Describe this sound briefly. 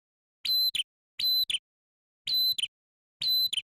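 Male ashy tailorbird calling.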